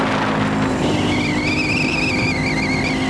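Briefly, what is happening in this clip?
Yamaha Rhino side-by-side's single-cylinder engine running hard at speed, its pitch rising and falling with the throttle.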